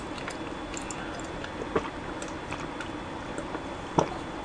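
A person drinking milk from a cup: quiet, soft swallowing, with two louder gulps, one about two seconds in and one near the end.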